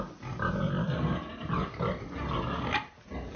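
Pigs grunting, a string of low, rough grunts with short gaps between them.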